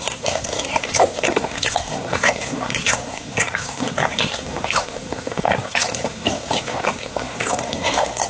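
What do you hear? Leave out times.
A person eating: biting and chewing food.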